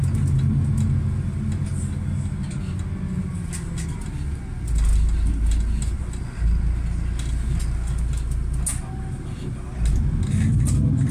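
City bus heard from inside the passenger cabin: engine and road noise rumbling low, with frequent small rattles and clicks from the interior. The engine note deepens about four and a half seconds in and rises again near the end as the bus pulls on.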